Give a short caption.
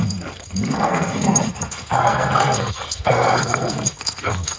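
Two dogs play-fighting.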